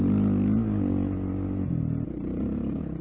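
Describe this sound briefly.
Dirt bike engine running under load off road, its pitch rising and falling with the throttle, with some clatter from the bike.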